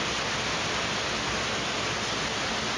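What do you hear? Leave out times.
Pot of water boiling hard on the stove, with grated green papaya in it: a loud, steady rushing hiss.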